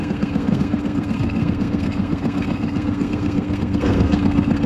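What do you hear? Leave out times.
Outboard motor on a small aluminium boat running steadily at low speed.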